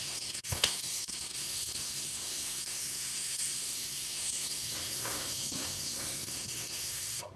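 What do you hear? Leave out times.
Aerosol can of 3M Super 77 spray adhesive hissing.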